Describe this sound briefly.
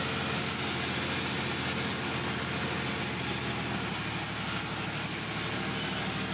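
Sonalika DI-50 RX tractor's diesel engine running steadily as the tractor drives, heard from the driver's seat.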